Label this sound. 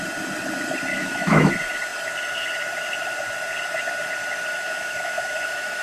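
heat gun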